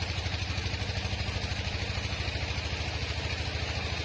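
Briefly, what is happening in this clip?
Band sawmill running steadily, its motor giving a constant low hum while the band blade saws lengthwise through a large log, with a steady hiss from the cut.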